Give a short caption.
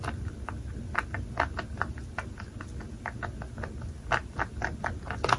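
A small stick scratching and tapping on a cardboard square while mixing epoxy.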